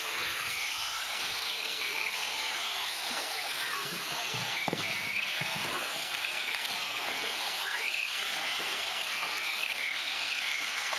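A pack of 4WD short course RC trucks racing, their motors giving a high whine that rises and falls with throttle.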